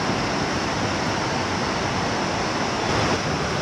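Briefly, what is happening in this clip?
Steady rushing of a nearby hillside stream, an even noise with no breaks.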